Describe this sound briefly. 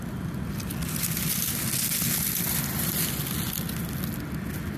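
Scattered crackles and rustles over a steady low hum.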